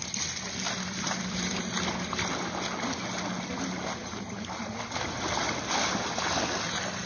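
Water sloshing and splashing as two pugs wade and swim through shallow floodwater, with a faint steady low hum underneath.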